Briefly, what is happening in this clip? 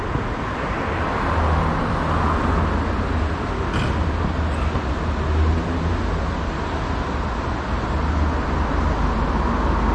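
City street traffic at night: cars driving by on the road.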